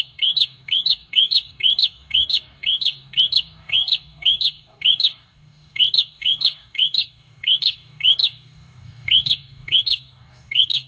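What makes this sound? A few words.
songbird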